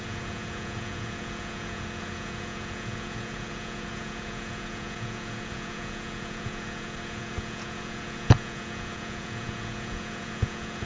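Steady electrical hum with a faint high whine. A single sharp click comes about eight and a half seconds in.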